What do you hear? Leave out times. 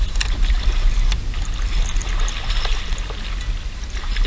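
Paddling and handling sounds from a sit-on-top fishing kayak (NuCanoe Frontier 10): water sloshing, with scattered knocks of paddle and gear against the plastic hull.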